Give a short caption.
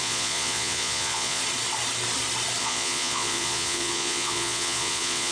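Water running steadily in a bathroom, a constant even hiss that does not change.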